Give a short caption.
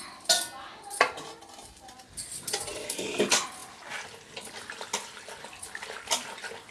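Water splashing and sloshing as hands wash bathua leaves in a stainless steel pot.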